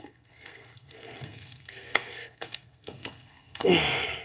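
Plastic shrink-wrap on a Blu-ray case crinkling and rustling as fingers pick at it, with irregular sharp clicks and a louder rustle about four seconds in.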